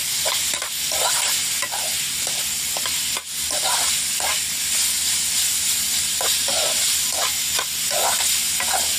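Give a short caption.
Chicken gizzards being stirred in a frying pan: a spatula scrapes and knocks against the pan again and again.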